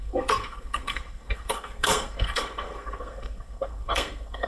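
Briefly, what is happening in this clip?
Sheet-metal drive cage being fitted back into a Lenovo ThinkCentre desktop's steel case: a run of irregular light clicks and knocks.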